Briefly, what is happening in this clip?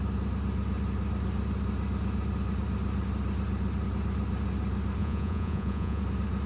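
ZCU-30 diesel-electric locomotive idling steadily at close range, a deep even engine hum with no change in speed.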